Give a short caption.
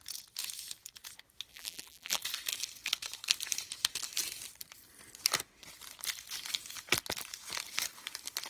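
A printed paper cheese wrapper being crinkled and torn as hands unwrap it and peel back its labelled flap: a continuous run of crackles with a few louder snaps.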